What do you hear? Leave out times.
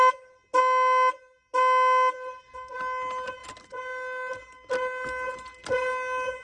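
Land Rover Discovery's security alarm going off when the new battery is connected. A few metallic clicks of a wrench on the battery terminal come first.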